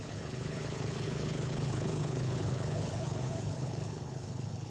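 Engine drone of a motor vehicle, steady and low, swelling about two seconds in and easing off near the end.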